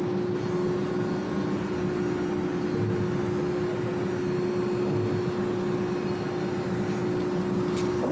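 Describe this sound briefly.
Steady drone of shipboard deck machinery, with a constant tone.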